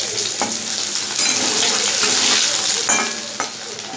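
Boiled potatoes sizzling in hot mustard oil in a kadhai while a spatula stirs them, knocking sharply against the pan twice. The sizzle eases off near the end.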